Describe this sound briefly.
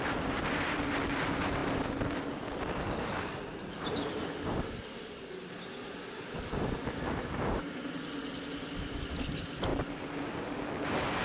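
Electric go-kart pulling away and lapping a track, heard from the driver's helmet: a steady motor whine under a loud rushing noise.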